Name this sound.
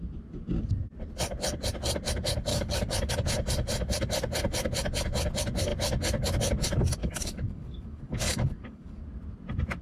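ratchet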